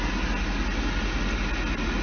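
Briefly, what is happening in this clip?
Mercedes-Benz car idling, heard from inside the cabin.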